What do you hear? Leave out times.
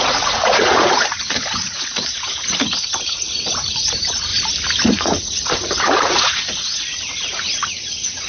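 Soft water swishes and splashes as a small boat is pushed off into shallow lake water and paddled away.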